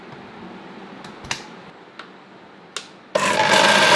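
A few light clicks, then about three seconds in a Hyundai countertop blender's motor switches on at speed with a loud steady whine, its blades churning slime in the glass jar.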